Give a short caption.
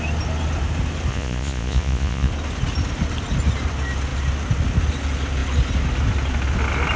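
Heavy construction machine's diesel engine running steadily.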